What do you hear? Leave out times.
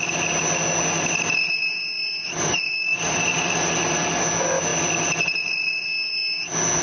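Metal lathe running with a steady whine as it turns down a steel shaft.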